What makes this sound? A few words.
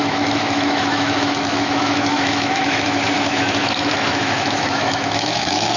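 truck engine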